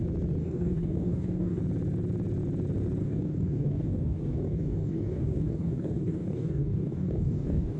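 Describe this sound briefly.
Motorcycle being ridden, heard from the rider's onboard camera: a loud, steady low rumble of engine and riding noise with no pauses.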